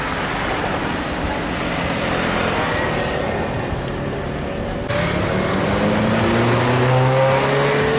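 Street traffic rumble, then a Ferrari F430-series V8 accelerating away, its engine note climbing steadily in pitch over the last few seconds.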